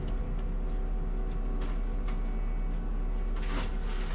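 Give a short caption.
Diesel engine of a land-clearing machine running steadily under load, with clanks and scrapes at intervals as the machine pulls debris off an old wire fence.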